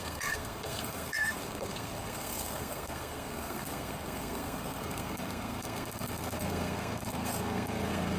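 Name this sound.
griddle frying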